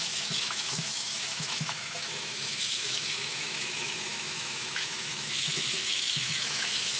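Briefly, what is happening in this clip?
Kitchen food-preparation sounds: a few light clicks and knocks.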